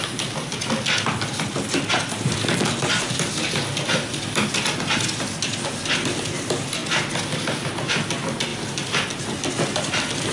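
An Indian ringneck parakeet's feet tapping and scratching on a bare wooden floor as it steps and hops about: faint, irregular clicks, several a second.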